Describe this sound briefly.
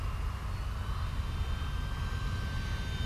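Electric motor and propeller of a Dynam C-188 radio-controlled crop duster model whining as it flies a low pass.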